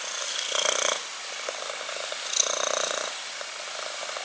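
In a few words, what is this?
cat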